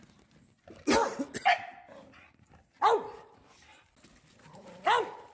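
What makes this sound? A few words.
dog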